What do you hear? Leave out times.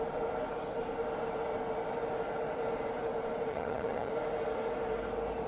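Electric air blower on a coal forge running, a steady whirring hum over a rush of air, blowing the fire while a blade heats for hardening.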